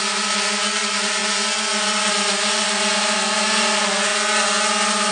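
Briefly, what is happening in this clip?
DJI Phantom 3 Professional quadcopter's four motors and propellers buzzing steadily in a close hover.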